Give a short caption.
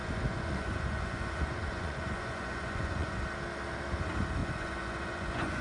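John Deere 444G wheel loader's diesel engine running.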